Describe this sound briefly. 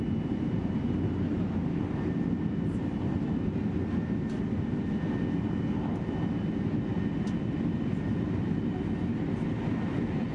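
Steady running noise heard inside the cabin of an E2 series Shinkansen at speed: an even low rumble of wheels on track, with a faint high whine.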